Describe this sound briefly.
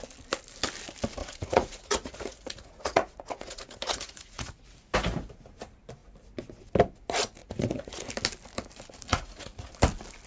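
Plastic shrink wrap and foil card packs crinkling and tearing as trading card boxes are unwrapped by hand, in irregular rustles and snaps. A few dull thunks come from boxes or card stacks being set down on the table.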